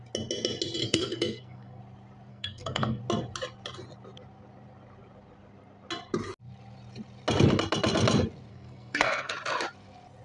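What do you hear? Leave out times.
A metal spoon scraping and clinking against a metal cooking pot as a thick porridge is stirred.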